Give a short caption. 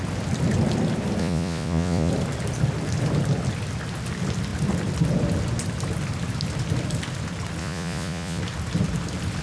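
Steady heavy rain with scattered sharp drop ticks, under a low rolling rumble of thunder.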